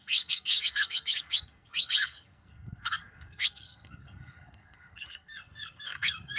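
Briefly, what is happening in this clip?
House sparrows chirping busily, many short sharp chirps overlapping. Harsher squawking calls come in several bursts.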